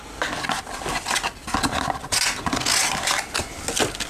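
Unboxing handling noise: small cardboard boxes and plastic-wrapped contents being handled, giving irregular light clicks, taps and rustles, with a sharper click about two and a half seconds in.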